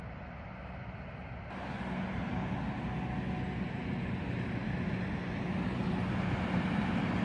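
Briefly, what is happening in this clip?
Loram rail grinder working along the track.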